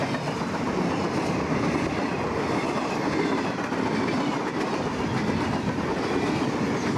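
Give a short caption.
Freight train of covered hopper cars rolling past close by, its wheels clacking over the rail joints.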